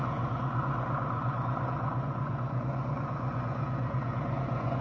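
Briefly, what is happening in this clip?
Diesel-electric freight locomotives running, a steady low engine drone.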